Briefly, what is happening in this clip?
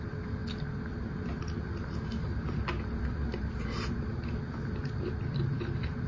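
A person chewing breaded pork loin cutlet and curry rice.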